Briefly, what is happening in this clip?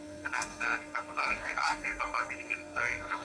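Podcast speech received over single sideband by a homebrew 40m superhet receiver set for high side VFO injection, heard through its small speaker: a thin, narrow-band voice with a steady low hum underneath.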